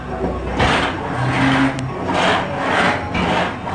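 Suspended balance-training platform swaying on its hanging chains, giving a rubbing, creaking noise that swells about five times.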